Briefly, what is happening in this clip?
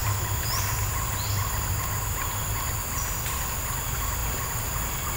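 Forest ambience.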